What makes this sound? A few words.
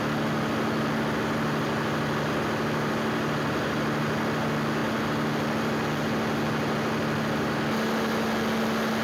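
generator engine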